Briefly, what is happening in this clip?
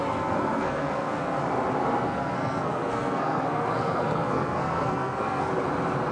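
Passenger ferry's engine running steadily as the boat comes alongside the pier.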